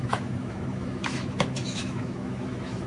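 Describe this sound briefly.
About half a dozen light, irregular taps and clicks over a steady low hum.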